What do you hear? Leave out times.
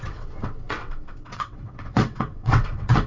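Plastic casing parts of an Amstrad PCW 9256 being handled and fitted back together: a quiet start.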